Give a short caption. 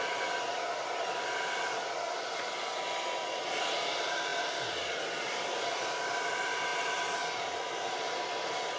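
Handheld hair dryer blowing continuously, a steady rush of air with a thin steady whine from its motor.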